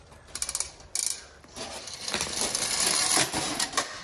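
Pressure-washer hose reel ratcheting, its pawl clicking in quick runs as the spool turns and the hose is pulled off. This is followed by a longer stretch of rattling and scraping with a few sharp clicks.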